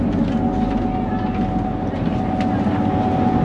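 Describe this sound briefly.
Steady hum inside a Transwa WDA-class diesel railcar standing at the platform, with a faint steady whine and a few light clicks over it.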